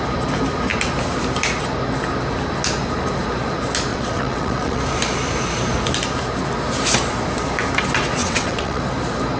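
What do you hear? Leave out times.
A sheet of paper being folded and creased by hand into a paper airplane.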